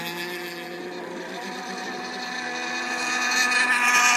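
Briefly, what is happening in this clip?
Radio-controlled racing boats running flat out, several engines at once, their pitch sliding up and down as the boats pass.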